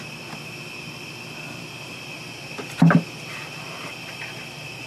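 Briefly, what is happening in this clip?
Scattered light taps and clicks.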